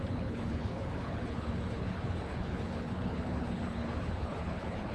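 Steady running noise of an overhead electric monorail conveyor and lift carrying a car body in its hanger through the factory, with a faint low hum coming and going.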